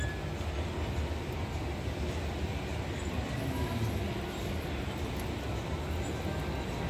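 Escalator running: a steady low mechanical rumble, heard over the general murmur of a busy airport terminal hall.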